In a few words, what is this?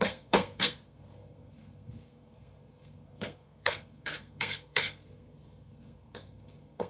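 utensil on dish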